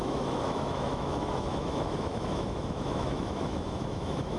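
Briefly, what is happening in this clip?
Motorcycle cruising at steady highway speed: loud wind rush on a helmet-mounted camera with the engine's faint steady hum beneath, its pitch drifting only slightly.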